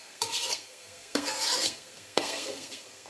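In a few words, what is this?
spatula stirring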